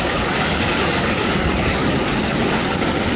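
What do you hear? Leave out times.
Steady rushing noise with no distinct events, of the kind surf or wind on the microphone makes.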